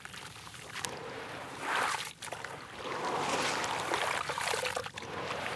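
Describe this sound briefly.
A soaked block of red dirt crumbled by hand in a basin of muddy water: wet grit crunching as it breaks and crumbs pouring and splashing into the water, in repeated uneven surges.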